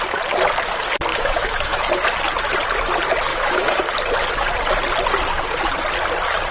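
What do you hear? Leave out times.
Shallow rocky stream running over and between stones in a small riffle: a steady, unbroken rush of water.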